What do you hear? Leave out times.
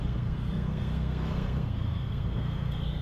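Busy street traffic heard from a slow-moving scooter: a steady low rumble, with other vehicles' horns tooting in short spells again and again.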